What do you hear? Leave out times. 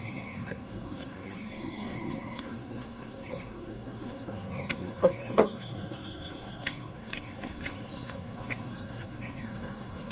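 Insects droning steadily at a high pitch, with scattered short bird chirps and trills over them and a few small clicks.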